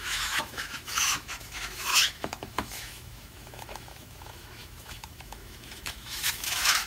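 Pages of a photobook being turned by hand: a few soft paper swishes and rustles, with a couple of light taps a little after two seconds in.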